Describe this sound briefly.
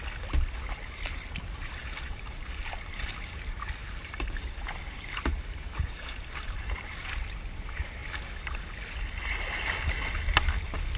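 Kayak paddle dipping and water splashing and dripping against the hull, over a steady low rumble.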